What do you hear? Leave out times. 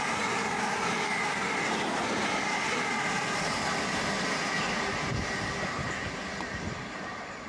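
Electric multiple-unit passenger train running through the station close by.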